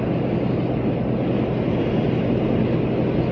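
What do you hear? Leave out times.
Steady engine hum and road noise of a camper van cruising at a constant speed on a motorway.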